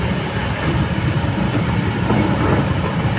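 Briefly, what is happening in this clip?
Kobelco long-reach excavator's diesel engine running steadily as the boom works.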